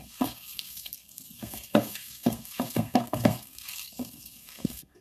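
Hands squeezing and mixing raw chicken wings coated in spice powder in a glass bowl: soft, irregular wet squishing that stops about five seconds in.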